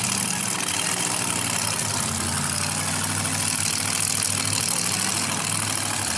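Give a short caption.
Demolition derby car engines running and revving, their pitch rising and falling, over a steady wash of noise.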